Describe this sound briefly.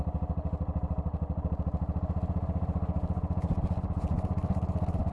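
Yamaha XT660R's single-cylinder four-stroke engine running steadily as the motorcycle is ridden along, heard from the handlebars.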